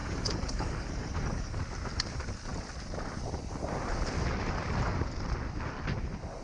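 Wind buffeting the action camera's microphone while a Trek Remedy mountain bike's tyres rumble over a dry, gravelly downhill trail at speed. Scattered sharp clicks and rattles from the bike jolting over stones.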